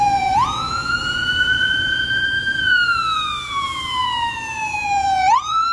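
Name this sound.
ambulance siren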